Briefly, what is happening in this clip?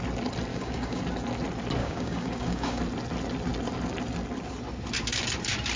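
Pot of green beans simmering on the stove with a steady bubbling.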